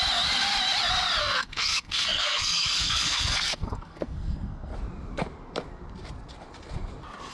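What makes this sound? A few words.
drill and hammer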